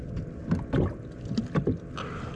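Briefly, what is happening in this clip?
Rapid, irregular knocks and clicks in a small boat as a hooked small grouper is handled and unhooked. A little past the three-quarter mark they stop suddenly, leaving a steady low rumble.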